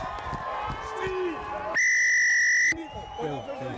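Rugby referee's whistle blown once in a single steady blast of about a second, halfway through, the loudest sound here, over commentary and light crowd noise.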